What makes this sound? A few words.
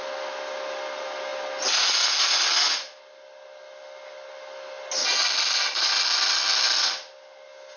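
welding arc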